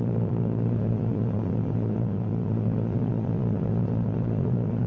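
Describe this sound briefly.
Cabin drone of a Pilatus PC-12 in flight: its single Pratt & Whitney PT6A turboprop engine and propeller give a steady low hum over a broad rush of noise, unchanging throughout.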